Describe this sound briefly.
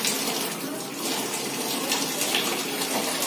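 Tap water running steadily into a plastic tub of water, with small splashes as a cat is soaked in it.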